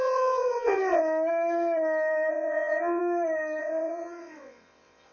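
Alaskan Malamute howling: one long, loud howl that starts high, drops abruptly to a lower pitch about half a second in, holds there, then slides down and fades out about four seconds in.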